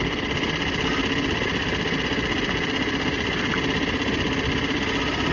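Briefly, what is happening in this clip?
Small outboard motor running steadily with wind and water noise from aboard a small sailboat.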